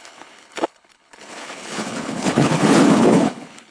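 Rustling and rubbing of bedding fabric and a hand close to the microphone. It swells from about one and a half seconds in, is loudest around three seconds in, and dies away just before the end.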